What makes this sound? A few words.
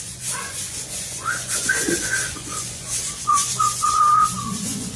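whistling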